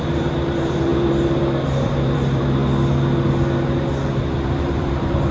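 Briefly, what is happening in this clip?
Roosevelt Island Tramway aerial cabin in motion.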